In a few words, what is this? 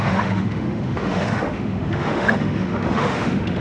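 wading water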